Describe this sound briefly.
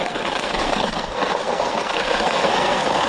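A 1/14-scale RC monster truck with a 390 electric motor running over a gravel driveway, its tyres crunching through the loose gravel.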